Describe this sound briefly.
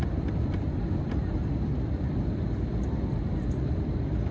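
Airbus A321neo with Pratt & Whitney geared turbofan engines, heard from inside the cabin during the climb after takeoff: engine and airflow noise as a loud, steady, deep rumble.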